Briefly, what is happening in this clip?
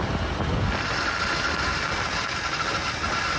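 Wind rushing on the microphone with road and engine noise from a motorbike under way.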